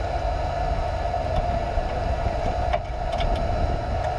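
The 900-horsepower Trophy Truck's engine idling as a steady drone, heard from inside the cab. A few light clicks about three seconds in.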